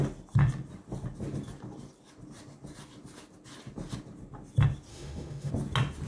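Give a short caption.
Wooden rolling pin rolling out puff pastry dough on a wooden board: irregular knocks of the pin against the board, with rubbing and pressing of the dough between them.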